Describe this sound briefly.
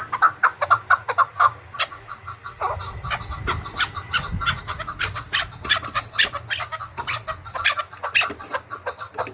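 Male chukar partridge calling.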